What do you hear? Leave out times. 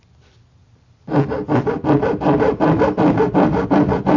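A round hand file rasps back and forth along the edge of a hole just cut in a plastic car bumper cover.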